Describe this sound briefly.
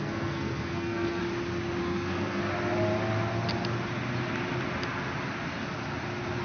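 Steady city background.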